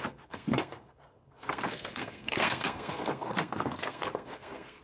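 Large folded paper instruction sheet rustling and crackling as it is handled, unfolded and turned over. A few short rustles at first, then a denser, louder stretch of crackling from about one and a half seconds in, dying down near the end.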